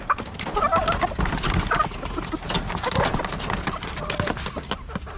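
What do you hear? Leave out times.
Domestic hens clucking and calling, with scattered scraping and handling noise.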